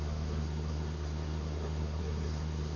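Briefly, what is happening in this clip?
Van's RV-7A's piston engine and propeller droning steadily, heard from inside the cockpit.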